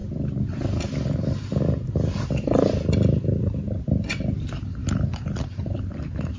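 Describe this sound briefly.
Domestic cat purring loud and continuously, a deep rumble close to the microphone.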